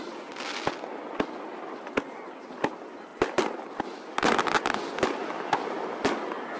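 Aerial fireworks shells bursting close by, sped up: about a dozen sharp bangs over continuous crackling, with a rapid cluster of bangs about four seconds in.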